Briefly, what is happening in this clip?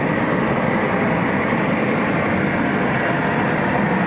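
Gas torch fed from a gas bottle, burning steadily with a constant rushing flame noise as it heats a welded steel tank lid to de-stress the distorted plate.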